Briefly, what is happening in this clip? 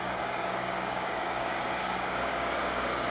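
A small John Deere tractor's engine runs steadily while the tractor pushes snow with a rear blade, growing a little louder as it comes closer.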